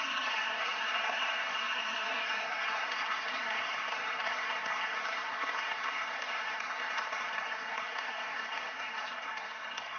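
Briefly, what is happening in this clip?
A large audience applauding at length after a speech.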